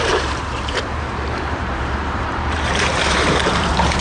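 A hooked pink salmon splashing at the surface of the river close to the bank, with a sharp splash just after the start and heavier splashing from about three seconds in, over the steady rush of the river.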